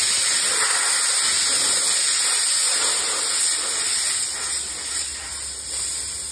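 High-pressure air hissing out of an opened bleed valve on a Cloverleaf 4500 psi airgun compressor, venting the stored pressure after the compressor has shut off. The hiss fades steadily as the pressure drops.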